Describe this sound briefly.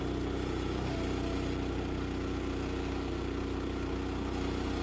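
NorthStar 37-ton log splitter's gas engine running steadily, its note shifting slightly a few times.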